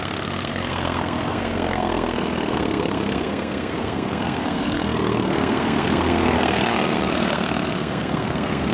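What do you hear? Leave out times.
Several stock car racing engines running laps on a paved oval, a continuous engine noise whose pitch rises and falls as the cars pass and accelerate through the turns.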